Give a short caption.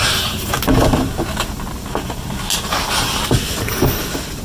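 A page of a large hardcover artbook being turned by hand.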